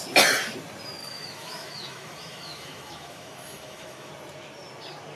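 A single short cough about half a second in, then a quiet pause with a few faint, high bird chirps in the background.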